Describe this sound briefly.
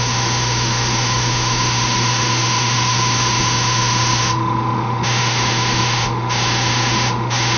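Gravity-feed airbrush spraying in a steady hiss to put dots of paint on a test card, the air cutting off briefly again and again as the trigger is let go between dots. A steady low hum runs beneath, and a thin tone comes and goes.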